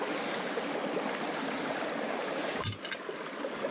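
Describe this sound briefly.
Flowing stream, a steady rush of water over a shallow run.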